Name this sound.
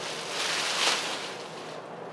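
plastic bag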